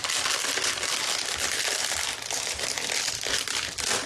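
Thin clear plastic bag crinkling as it is handled, a steady run of fine crackles that stops abruptly at the end.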